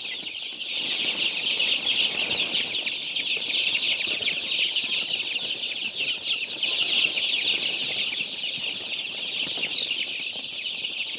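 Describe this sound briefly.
A dense, continuous chorus of peeping from hundreds of baby chicks crowded together in a brooder, with countless high-pitched peeps overlapping without pause.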